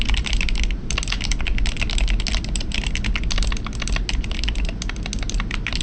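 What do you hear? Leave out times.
Fast typing on a GK61 mechanical keyboard with lubed Gateron Optical Yellow linear switches: a dense, unbroken run of key clicks at about 100 words per minute, with a couple of brief pauses.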